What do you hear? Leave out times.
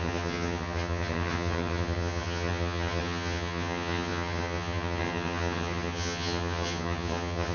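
Norfolk Southern diesel freight locomotive's multi-chime air horn, a Nathan K5LA, sounding for a road crossing as the locomotives pass.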